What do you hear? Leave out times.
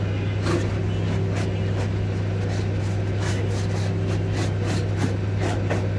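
Steady low electrical hum from the repair bench, with faint scattered clicks and taps as a laptop motherboard is handled under a microscope.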